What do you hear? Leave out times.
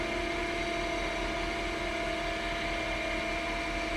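Small pen-turning lathe running steadily at about 2400 rpm, a steady motor whine that holds one speed throughout.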